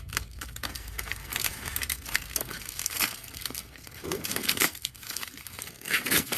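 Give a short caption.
Silver insulated foil bubble mailer crinkling and tearing as it is cut and pulled open by hand: a dense, irregular run of crackles.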